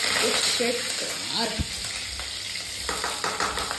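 Green chillies and cumin seeds sizzling in hot oil in a steel kadhai, with sharp pops and spits of oil toward the end.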